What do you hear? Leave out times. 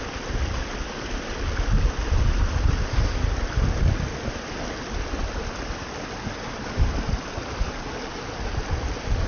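Small mountain stream running over stones, a steady hiss of water, with wind buffeting the microphone in uneven low rumbles.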